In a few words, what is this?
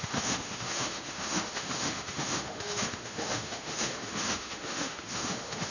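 fabric rustling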